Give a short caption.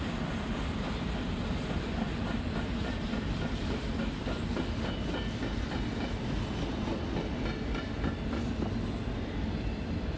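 Union Pacific freight trains rolling past: intermodal well cars stacked with containers go by close, with a manifest train crossing the bridge behind.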